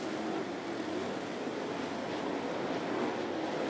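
A pack of dirt late model race cars running at speed around a clay oval, their V8 engines blending into one steady drone.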